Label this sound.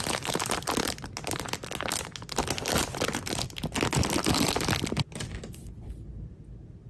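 candy wrapper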